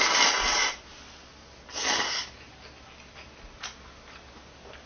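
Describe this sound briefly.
A person slurping ramen noodles.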